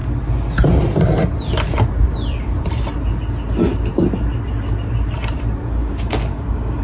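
Hand tools being handled and set down on a wooden workbench: a cluster of rattling handling noises about half a second in, then a few sharp knocks, the loudest near three and a half seconds in, over a steady low hum.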